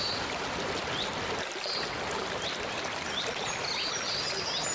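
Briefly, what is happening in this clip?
Small mountain stream running steadily over rocks.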